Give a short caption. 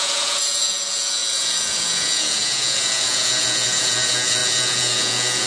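Corded angle grinder with a cut-off wheel cutting into a rust-seized nut and bolt on a steel mower deck, splitting the nut. The motor note drops under the load of the cut.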